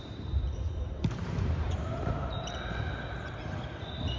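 Sports-hall ambience of volleyball play: ball thuds on the wooden floor and a sharp hit about a second in, with high shoe squeaks now and then, echoing in the large hall.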